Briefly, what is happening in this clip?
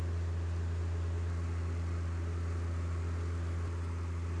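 Airliner engines droning steadily, heard inside the passenger cabin in flight.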